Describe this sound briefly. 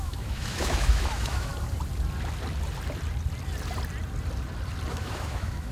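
Wind and the sea around a boat on open water: a steady low rumble with wind buffeting the microphone in gusts.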